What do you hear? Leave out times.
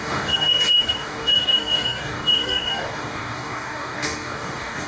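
Hy-Brid HB-1230 scissor lift's motion alarm beeping as the lift drives.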